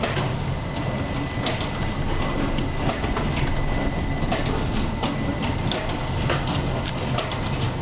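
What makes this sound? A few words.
packaging machine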